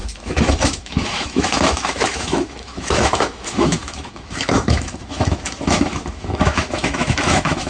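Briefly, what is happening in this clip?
Box cutter slitting the packing tape on a cardboard shipping box, with irregular scrapes, taps and rustles as the cardboard is handled.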